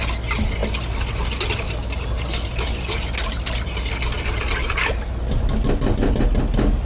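Wire whisk stirring yeast into water in a stainless steel mixing bowl: a rapid run of metallic clicks and swishes as the wires hit the bowl. About four and a half seconds in it turns quieter, with a few lighter taps.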